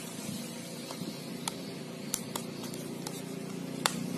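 Light plastic clicks, about seven in all, as fingers prise the snap-on back cover off a Huawei E5573 pocket Wi-Fi modem, over a steady low hum.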